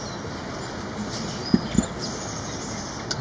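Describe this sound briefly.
Small birds chirping: many short, high calls scattered irregularly, with a few sharp clicks, over a faint steady background.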